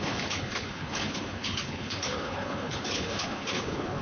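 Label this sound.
metal parts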